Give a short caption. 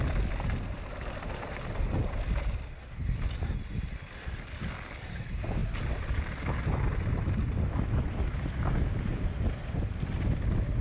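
Wind rushing over the camera microphone and tyres rattling over loose gravel as a mountain bike descends a rough dirt trail at speed.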